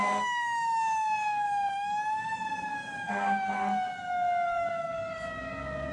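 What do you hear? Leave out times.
Fire truck sirens on emergency response.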